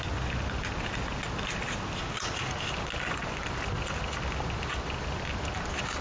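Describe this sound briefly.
Light clicks and taps of a plastic doorbell push-button housing being handled as its circuit board is pressed back into place.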